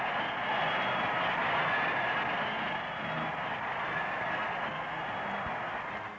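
Large football stadium crowd cheering steadily, with no break in the noise.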